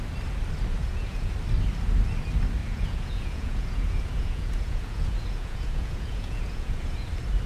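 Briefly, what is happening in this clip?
Outdoor ambience: a steady low rumble under scattered short, high bird chirps.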